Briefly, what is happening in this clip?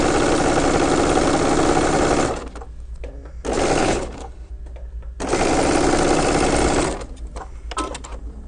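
Sewing machine stitching a quilt seam in three runs.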